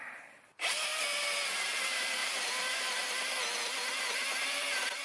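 Milwaukee M18 cordless electric chainsaw, running on an M18 HD 12.0 battery, cutting through a log. Its motor whine starts abruptly about a second in, stays steady with small dips in pitch as the chain loads up, and drops a little in level near the end.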